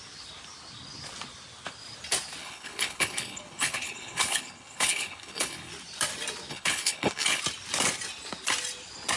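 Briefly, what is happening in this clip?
A long run of sharp knocks and snaps.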